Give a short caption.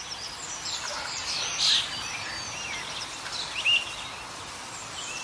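Birdsong: several small birds chirping and singing in quick, overlapping short high calls over a steady background hiss.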